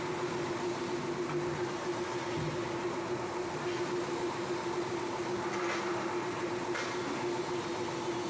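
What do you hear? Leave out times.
Section forming mill with a hydraulic flying shear running: a loud, steady machine hum with a strong held tone, broken by a handful of sharp metallic clanks at irregular intervals as the shear carriage cuts and resets.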